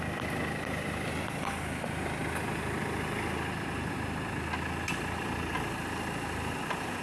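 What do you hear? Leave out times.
Land Rover Discovery off-roaders' engines running at low revs while crawling over steep, rough forest ground, with scattered sharp snaps and knocks.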